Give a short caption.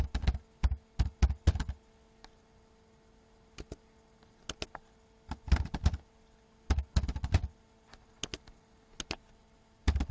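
Computer keyboard being typed on in four short spells of quick keystrokes with pauses between them, over a faint steady hum.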